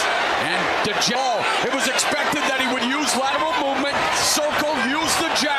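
Boxing broadcast audio: a man's voice commenting steadily over arena crowd noise, with a few short, sharp knocks.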